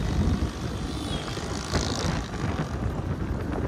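Royal Enfield Bullet motorcycle running at speed, a steady low rumble of engine and wind buffeting the microphone, with a brief hiss about two seconds in.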